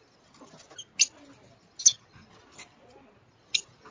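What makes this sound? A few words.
lovebird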